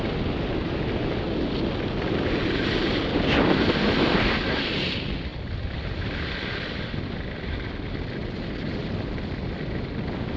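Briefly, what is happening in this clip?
Wind rushing over a helmet-mounted camera's microphone while descending a ski slope at speed, mixed with the hiss and scrape of edges on groomed snow.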